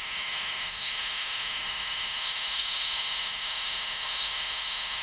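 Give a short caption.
Air-powered grinder biting into the steel sway bar to strip it for paint, a harsh high grinding with a steady high whine from the tool.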